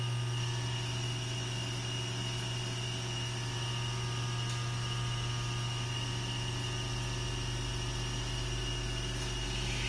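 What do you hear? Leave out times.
Dover hydraulic elevator power unit running.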